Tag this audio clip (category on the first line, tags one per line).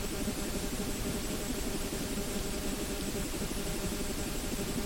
Soundscapes > Nature
alice-holt-forest
artistic-intervention
data-to-sound
Dendrophone
field-recording
modified-soundscape
natural-soundscape
nature
phenological-recording
raspberry-pi
sound-installation
soundscape
weather-data